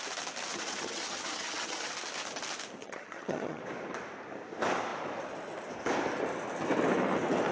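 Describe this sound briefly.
Fireworks crackling and popping without a break, with a ground fountain spraying sparks.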